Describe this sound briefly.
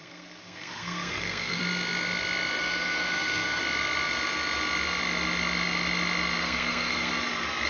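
Electric drill boring through the steel plate of a caster wheel into a steel leg with a dull bit.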